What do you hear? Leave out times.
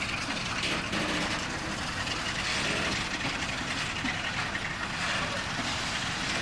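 Loaded freight train of tank wagons rolling past, its wheels knocking irregularly over rail joints, with the LDE 060-DA diesel locomotive pulling away ahead.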